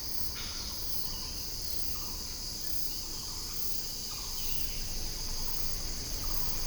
Xinshan Rd., Baoshan Township - In the woods
In the woods, Bird call, Insect sounds, Near the high speed railway, High-speed train passing through, Binaural recordings, Sony PCM D100+ Soundman OKM II
Hsinchu County, Taiwan, 15 September 2017